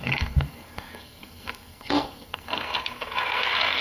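Handling noise from a black plastic hand-crank generator being picked up and turned in the hands: a few light clicks, a sharper click about two seconds in, then a scratchy rubbing of hands over the case in the second half.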